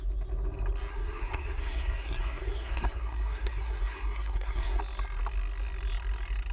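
Wind buffeting a GoPro's microphone while riding a bicycle: a loud, steady deep rumble with a faint steady hum and a few scattered clicks.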